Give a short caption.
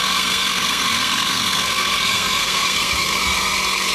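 Potter's wheel spinning at a steady speed, a constant mechanical whirring hum with a faint rattle.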